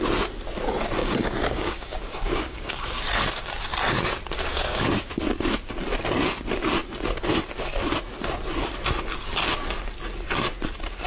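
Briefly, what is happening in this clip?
Close-up biting and chewing of soft, frosty ice sticks: a dense, unbroken run of crunching and crackling.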